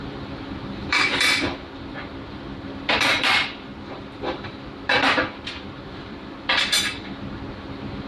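Lengths of steel tube knocking against a steel welding table as they are handled and set in place: about four pairs of sharp metallic clanks, roughly two seconds apart.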